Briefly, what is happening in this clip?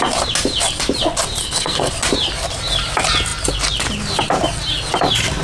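Chickens clucking, mixed with frequent short clicks and scrapes of a small knife cutting and trimming the rind of a pineapple.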